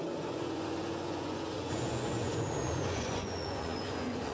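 Diesel engine of an off-road trial truck working under load as the truck crawls over rough ground, its note swelling and shifting in pitch, with a high whine that slowly falls in pitch.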